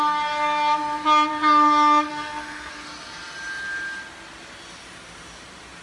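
Horn of a suburban EMU local train sounding a long blast followed by two short blasts, then fading into the quieter rumble of the passing train.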